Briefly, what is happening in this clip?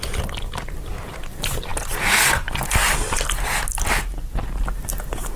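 A person chewing and biting food close to the microphone: wet mouth sounds and irregular small clicks and smacks.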